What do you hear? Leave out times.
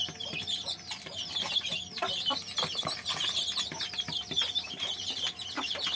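Desi chicks, about six weeks old, peeping continuously in a flock.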